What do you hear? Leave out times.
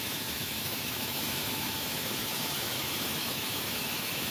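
Wall saw running steadily with a whining tone.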